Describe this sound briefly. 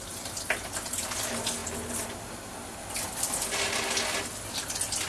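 Kitchen tap running steadily into a stainless steel sink while a knife is washed by hand under the stream.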